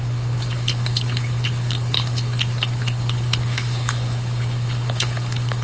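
Irregular light plastic clicks and taps, several a second, as a toy pet figure is bobbed against a small plastic food bowl in pretend eating, over a steady low hum.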